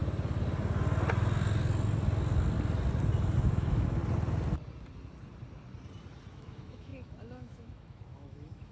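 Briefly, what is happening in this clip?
A motor vehicle's engine and road noise runs loud and low with a fast pulse.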